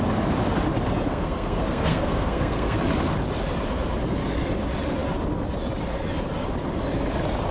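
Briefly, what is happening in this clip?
Enclosed autorack freight cars of a long train rolling past at speed: a steady, loud noise of steel wheels running on the rails.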